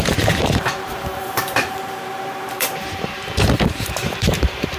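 Scattered clicks and knocks of equipment being handled on a workbench: a few near the start, a sharp click about three seconds in, then two clusters of knocks toward the end. A faint steady hum lies underneath.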